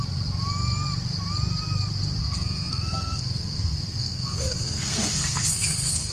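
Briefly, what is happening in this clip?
Animal calls.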